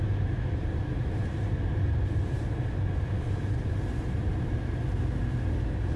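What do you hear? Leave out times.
Steady low rumble of tyre and road noise from a Renault Zoe electric car driving on a snow-covered road, heard from inside the cabin, with a faint steady high whine throughout.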